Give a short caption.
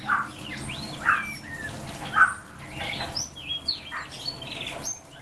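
Caged songbirds chirping and calling, many short notes overlapping.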